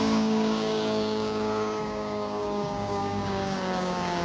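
A car's engine held at high revs during a burnout, one steady note that slides slowly lower in pitch.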